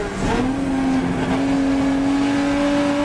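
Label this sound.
car engine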